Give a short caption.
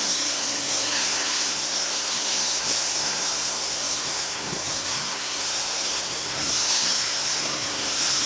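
Bendi BE420 electric articulated forklift's electric motors and hydraulics running.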